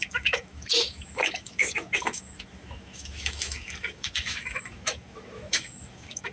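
Scattered small splashes and drips of water in a basin of soapy bathwater, heard as irregular short clicks and ticks.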